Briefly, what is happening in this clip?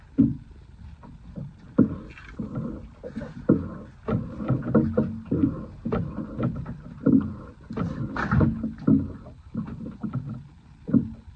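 Water slapping against the hull of a small fishing boat.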